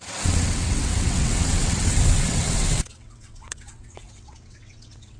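A loud, steady rushing noise with no pitch, which stops suddenly about two and a half seconds in. What follows is faint room tone with a low hum and two or three soft clicks.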